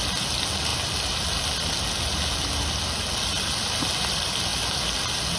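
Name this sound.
boiling stew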